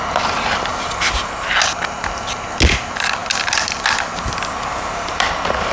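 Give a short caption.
A small USB mini desk fan running with a steady whir, under sharp plastic clicks and knocks from handling its casing and sliding out its plastic water tray.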